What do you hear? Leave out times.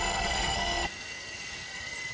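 Steady aircraft engine noise from aboard the filming aircraft: a loud rumble with several high whines.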